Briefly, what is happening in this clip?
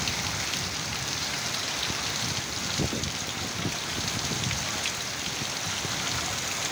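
Heavy rain pouring steadily onto a flooded field and the leaves around it, with a few louder drop hits now and then.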